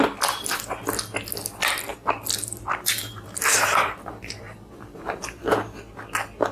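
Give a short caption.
Close-miked chewing: a man eating chicken curry and rice by hand, with many short irregular mouth clicks.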